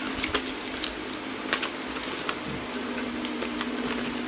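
Paper user manual rustling and crackling as it is handled, with a few sharp crackles, over a steady low hum.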